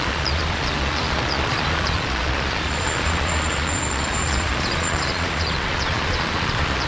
Nauener Platz in Berlin was recently remodeled and reconstructed by urban planners and acousticians in order to improve its ambiance – with special regard to its sonic properties. One of the outcomes of this project are several “ear benches” with integrated speakers to listen to ocean surf or birdsong.
Berlin, Germany